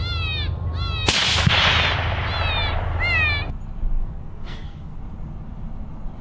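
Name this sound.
gunshot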